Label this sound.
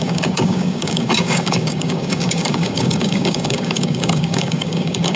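plastic parts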